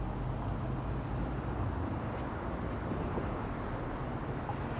Soundscapes > Urban
Quai de L'agly haut d'escalier vers l'Algy MS Raw - 2025 04 02 08h35 Rivesaltes
Subject : Ambience recording from the top of the stairs at Quai de L'algy. Facing the river. Date YMD : 2025 04 02 Location : Rivesaltes 66600 Pyrénées-Orientales, Occitanie, France. Hardware : Zoom H2N MS RAW mode. Weather : Grey Sky, Little to no wind. Processing : Trimmed and Normalized in Audacity.